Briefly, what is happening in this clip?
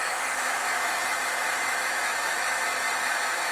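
Handheld craft heat gun (embossing heat tool) running steadily, blowing air with a faint steady whine, as it heat-sets wet dye ink on glossy card stock to stop the ink lifting.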